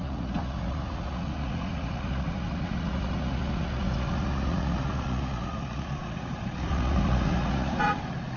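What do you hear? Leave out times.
JCB backhoe loader's diesel engine running, with the revs rising in three swells as it works the loader arm and drives.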